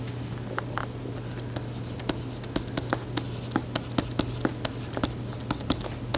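Stylus tapping and scratching on a pen tablet as capital letters are written: a quick, uneven run of small clicks from about a second in, over a steady low hum.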